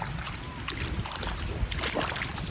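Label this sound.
water splashing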